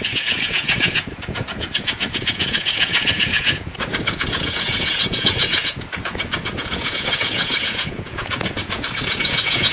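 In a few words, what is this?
wood lathe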